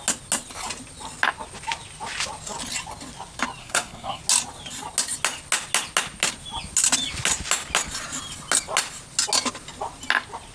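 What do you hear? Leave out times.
Hand hammer striking the steel prongs of a six-hook fishing grapple held in tongs on a small post anvil: quick runs of sharp metal-on-metal blows with short pauses.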